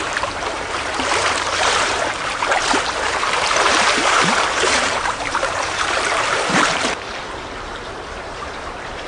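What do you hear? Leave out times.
Small waves washing against a rocky shoreline, a splashing hiss that swells and fades in repeated surges.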